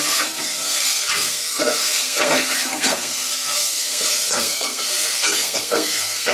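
Sliced onions sizzling in hot oil in an aluminium pressure cooker as they are sautéed to soften. A metal ladle stirs them, scraping and clinking against the pot again and again.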